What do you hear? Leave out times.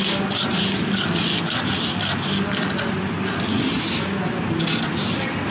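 Large tailor's shears cutting through a sheet of pattern paper.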